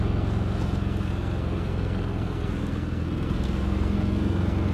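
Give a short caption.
Off-road vehicle's engine running steadily as it drives over a rough grassy trail.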